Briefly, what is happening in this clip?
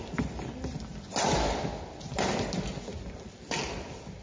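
Badminton rally.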